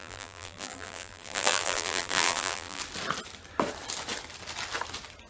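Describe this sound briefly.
Plastic zip-lock bags crinkling faintly as they are handled and rummaged through, with a few sharp clicks.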